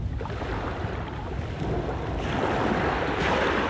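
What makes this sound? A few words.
sea waves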